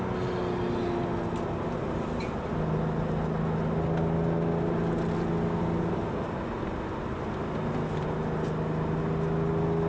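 Porsche 911 Carrera S (997) 3.8-litre flat-six engine heard from inside the cabin. The revs ease off at first, hold fairly steady, then climb slowly over the last few seconds before dropping off sharply near the end.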